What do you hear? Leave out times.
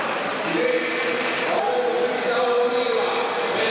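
A voice speaking without pause, echoing in a large hall.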